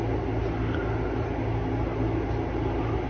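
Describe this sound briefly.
Steady low background hum of a small room.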